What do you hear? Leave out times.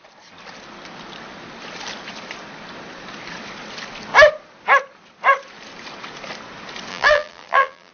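Border collies barking.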